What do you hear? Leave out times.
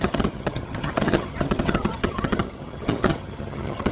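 Aerial fireworks going off in quick succession.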